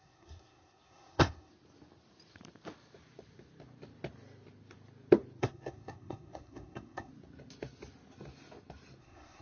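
Knocks and clicks of objects being handled: a sharp knock about a second in, another about four and a half seconds in, then a run of lighter, quick clicks.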